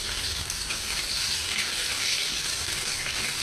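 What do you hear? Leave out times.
Masala-coated fish pieces shallow-frying in hot oil over a high gas flame: a steady sizzle with constant small crackles and spatters.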